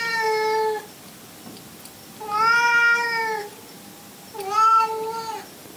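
Domestic cat meowing three times, long drawn-out calls of about a second each with pauses between: the crying of a cat stuck up on a beam and unable to climb down.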